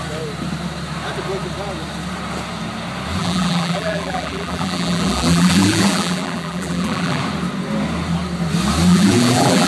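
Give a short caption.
Jeep Cherokee XJ engine revving hard in about five separate bursts, each rising and falling back to a low run in between. With each burst comes a noisy rush of the wheels churning mud and water as the Jeep works at climbing an undercut ledge that is too slick to get up.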